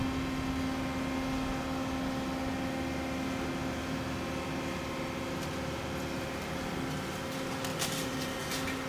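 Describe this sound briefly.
Hydraulic excavator's diesel engine running steadily while its demolition grapple tears at a building.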